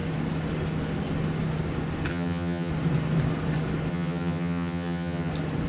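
Steady low hum of a room appliance, with a few faint clicks from a plastic fork working food in a foam takeout box.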